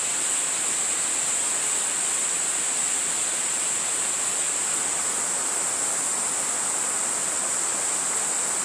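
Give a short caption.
A steady, even rushing noise, like running water, under a constant high-pitched insect trill.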